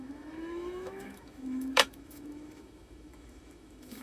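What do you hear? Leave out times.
Blue painter's tape being pulled and torn into small strips by hand. A short squeak rises in pitch as the tape pulls.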